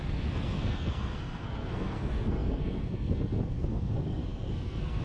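Wind buffeting the microphone, with a BMW M3's V8 engine running low underneath as the car creeps toward the trailer; the engine's steady note comes through more clearly near the end.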